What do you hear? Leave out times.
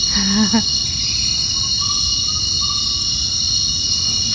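A chorus of insects gives a steady, high-pitched buzzing.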